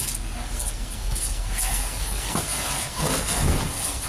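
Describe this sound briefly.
Nylon scooter cover rustling and rubbing in short irregular scrapes as it is handled, over a low steady rumble.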